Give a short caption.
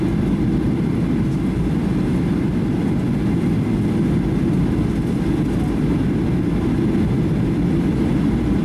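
Steady cabin noise inside a Boeing 737-800 in flight: a constant low rumble of rushing air and the CFM56 jet engines heard through the fuselage, unchanging throughout.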